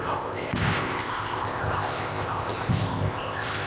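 Two dull thuds, about two seconds apart, over the steady chatter of people in a large hall.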